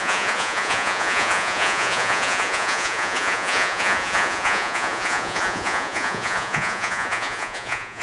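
Audience applauding, the clapping thinning out to a few scattered claps and dying away near the end.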